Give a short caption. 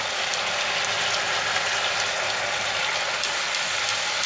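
Spice paste and turmeric sizzling steadily in hot mustard oil in a kadai, with scattered faint crackles.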